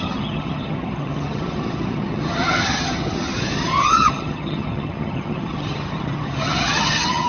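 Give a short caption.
FPV quadcopter's electric motors whining in three throttle punches, the pitch gliding up and cutting off sharply each time, the last one the longest and loudest, with a steady hiss between them.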